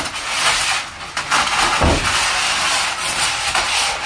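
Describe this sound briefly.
Styrofoam insulation board rubbing and scraping against an aluminum garage door panel as it is bent and pushed into the recess, with scattered sharp knocks and clicks.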